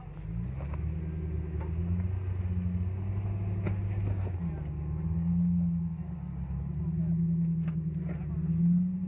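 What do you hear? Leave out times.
Lifted Jeep Grand Cherokee WJ on 42-inch tyres crawling a steep rock climb: the engine revs up and down in repeated surges.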